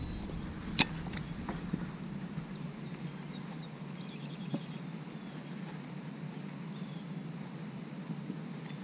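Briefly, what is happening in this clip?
Insects buzzing steadily at a high pitch over a low hum.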